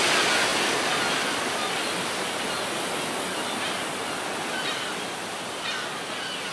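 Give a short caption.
Ocean surf breaking on rocks: a steady rush of water.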